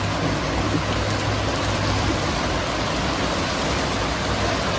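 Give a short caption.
Steady rain falling, an even hiss of drops.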